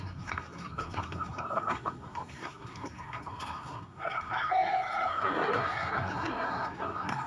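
A flock of caged Lohmann laying hens clucking and calling: scattered short calls at first, then a louder chorus of many overlapping calls from about four seconds in.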